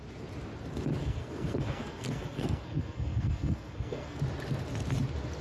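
Knife cutting through a conger eel's neck to take the head off: a string of irregular soft knocks and crunches against the cutting surface.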